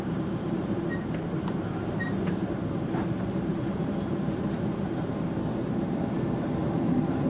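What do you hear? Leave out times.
Boeing 777-200ER turbofan engines heard from inside the cabin: a steady low hum and rumble at low thrust.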